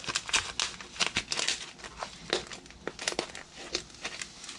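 Fly-tying dubbing (silver minnow belly and rainbow dub) being pinched and pulled apart between the fingers to mix it: quick, irregular crinkling, crackling clicks, thick at first and thinning out toward the end.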